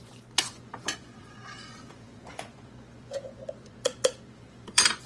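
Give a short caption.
Metal spoon clinking and scraping against a ceramic bowl while mixing tuna with mayonnaise: a string of sharp, irregular clinks.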